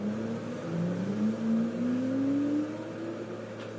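An engine or motor rising in pitch twice, briefly near the start and then in a longer climb through the middle, over a steady mechanical hum.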